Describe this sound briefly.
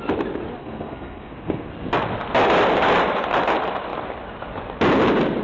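Fireworks going off.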